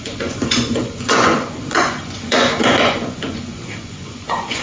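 Small metal clicks and taps of a tool and parts against an airsoft gearbox shell as a spring is worked onto its peg: a run of sharp clicks over the first three seconds, then one more near the end.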